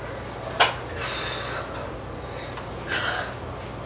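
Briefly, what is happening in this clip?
Handling noises of a Nerf foam-dart blaster being reloaded.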